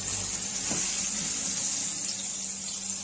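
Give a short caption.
Battered chicken deep-frying in hot oil in a wok: a steady, high sizzle.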